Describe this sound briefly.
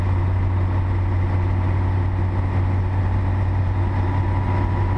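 Scania Tgb 30 4x4 truck's six-cylinder Scania D11 diesel engine running steadily under way, heard from inside the cab as a constant low drone.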